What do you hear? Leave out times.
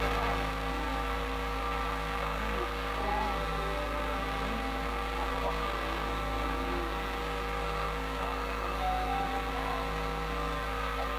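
Electrical mains hum and buzz on the audio feed, made of many steady tones at once.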